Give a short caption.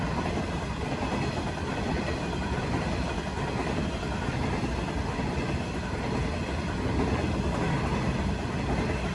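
Coal hopper wagons of a long freight train rolling past steadily, their steel wheels running on the rails in one continuous, unchanging noise.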